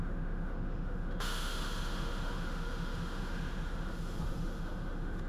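Mercedes-Benz Citaro city bus engine idling at a standstill. About one and a half seconds in, a sudden hiss of compressed air is let out and slowly fades. A loud thump follows about four and a half seconds in.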